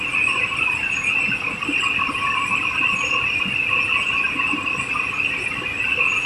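Veneer mesh-belt roller dryer running: a steady, high-pitched whine with a fainter lower tone beneath it.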